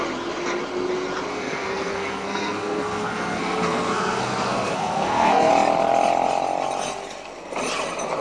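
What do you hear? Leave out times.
Street traffic and tram running noise.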